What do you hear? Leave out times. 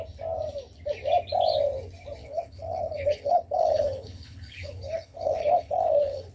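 Several doves cooing over and over in rolling phrases, with small finches chirping higher up between them, over a faint low hum.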